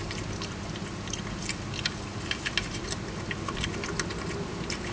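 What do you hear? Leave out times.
Two badgers feeding: many small irregular clicks and crunches of chewing, over a steady low hum.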